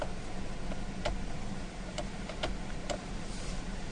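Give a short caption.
Clicks of the 2019 Cadillac XTS's turn-signal and headlight stalk being worked by hand, as the lever is moved and its headlight switch ring turned through its detents. About fifteen sharp clicks come at uneven intervals over a faint steady low hum.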